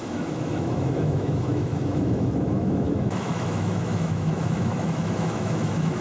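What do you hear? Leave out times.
Water-bus engine running steadily under way, with water rushing past the hull and wind on the microphone.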